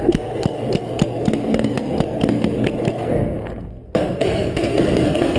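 Paintball marker firing in rapid succession, about four sharp shots a second for around three seconds, over a steady rushing noise. After a sudden break, only the rushing noise continues.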